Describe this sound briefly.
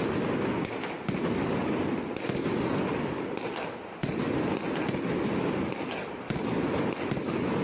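Multi-shot aerial firework cake firing.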